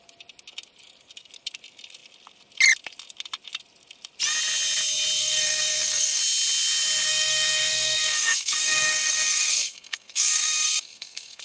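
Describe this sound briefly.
Electric carving knife running as it trims the edge of upholstery foam on a seat.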